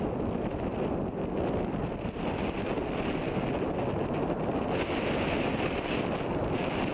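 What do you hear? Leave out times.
Flight wind buffeting the microphone of a paraglider pilot's camera: a loud, steady rush.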